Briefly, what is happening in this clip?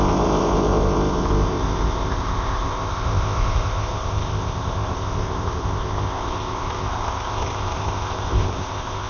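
Steady low rumble of a stopped car's idling engine and surrounding street traffic, heard from inside the car, starting after a brief silence.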